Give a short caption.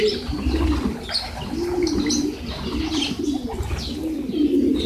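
Domestic pigeons cooing.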